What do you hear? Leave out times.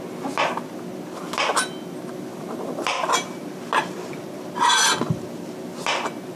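A chef's knife slicing button mushrooms thinly on a plastic cutting board.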